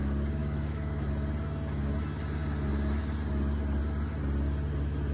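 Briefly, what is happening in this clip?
Bulldozer's diesel engine running steadily at working revs.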